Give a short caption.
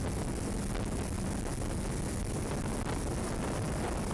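Motorboat running at speed, heard from on board, with wind buffeting the microphone and the churn of its wake; a loud, steady rush throughout.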